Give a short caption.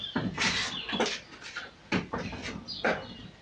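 Hands and forearms knocking against the wooden arms of a Wing Chun wooden dummy (mook yan jong): a quick, irregular series of sharp wooden knocks.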